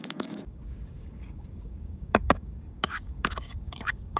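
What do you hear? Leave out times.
Metal fork mashing avocado and scraping against a plastic bowl.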